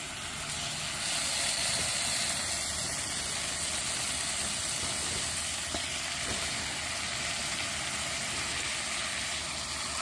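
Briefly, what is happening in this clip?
Thin cuts of meat sizzling in oil in a frying pan on a portable butane camp stove: a steady, dense frying sizzle that swells a little louder now and then.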